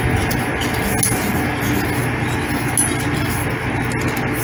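Thin metal floor-lamp leg tubes being screwed together by hand, giving a few light metallic clinks over a steady low background hum.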